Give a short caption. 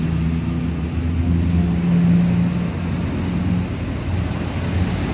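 Steady low rumble of an unseen motor.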